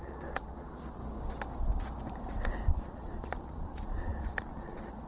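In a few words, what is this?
footsteps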